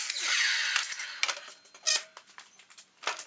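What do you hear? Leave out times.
Macma thickness planer running and planing a glued-up hardwood board.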